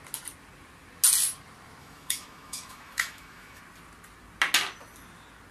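Scattered sharp clicks and small hard clinks, about eight in all, the loudest about half a second in and near the end. They come from the plastic terminal cover and its wire retaining clip being taken off a hermetic refrigerator compressor, and from screwdrivers being handled on the tabletop.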